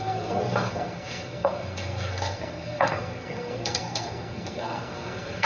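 Kitchen knife cutting boiled pork belly on a wooden cutting board: a few separate sharp knocks of the blade on the board, the loudest near the end, with light clinks as slices are set into a metal rack.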